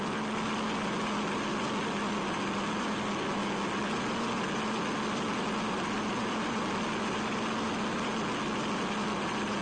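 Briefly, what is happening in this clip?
The Tamiya Wild Willy 2 RC truck's electric motor and gearbox run at an even pace, heard close from on board as a constant hum over a steady noisy whir.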